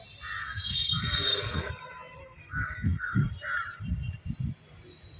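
Birds calling: several short, harsh calls, first about half a second in and then in a run around two and a half to three and a half seconds in, with thin high chirps above them and a low rumble on the microphone underneath.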